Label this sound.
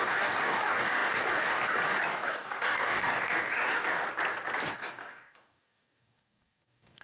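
audience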